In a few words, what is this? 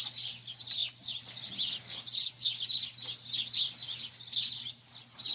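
bird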